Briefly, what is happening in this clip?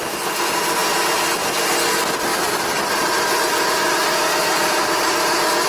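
Tractor engine running steadily while driving a Kobashi Gaia levee-plastering machine, whose rotating disc packs wet soil into a rice-paddy levee.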